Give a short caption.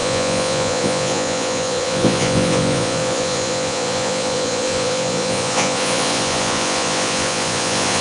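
Vacuum cleaner running with a steady motor hum, its hose nozzle worked along window grilles and frames.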